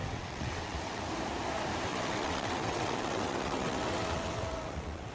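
Small ocean waves breaking and washing up a sandy beach, a steady rushing that swells through the middle and eases off toward the end, with wind rumbling on the microphone underneath.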